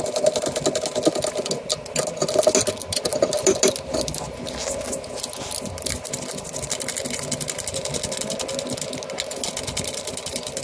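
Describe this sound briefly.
Hand tools and small metal parts being handled during outboard water-pump work: a run of light, irregular clicks and taps.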